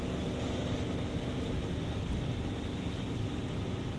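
Steady cabin noise of a car driving on a wet road: a low engine hum under the even hiss of tyres on wet tarmac.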